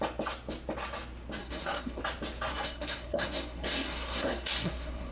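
Ballpoint pen writing on paper: a run of short, quick scratchy strokes, a few of them louder about three and four seconds in.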